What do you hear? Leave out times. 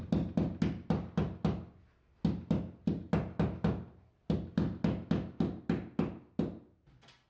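Hammer driving small nails through a heavy-duty mirror hanger into the wall.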